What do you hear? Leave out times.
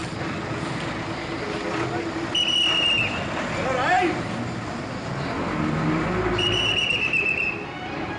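City buses running and pulling past, with people shouting and cheering over the engine noise.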